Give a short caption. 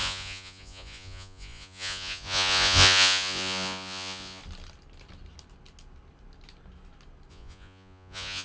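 Foil baseball-card pack wrappers being torn open and crumpled by hand, in repeated crinkling bursts.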